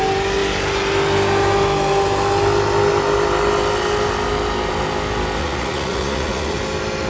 小琉球遊客中心, Hsiao Liouciou Island - Birds singing
Birds singing
Zoom H2n MS +XY